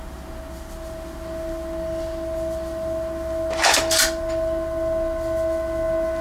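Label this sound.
clicks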